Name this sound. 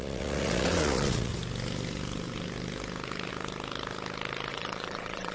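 vehicle engine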